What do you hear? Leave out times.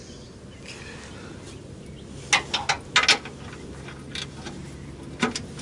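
Scattered sharp metallic clicks and clinks of a socket wrench and hand tools on the bumper mounting bolts.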